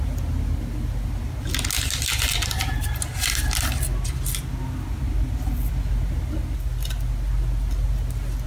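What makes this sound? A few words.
parchment paper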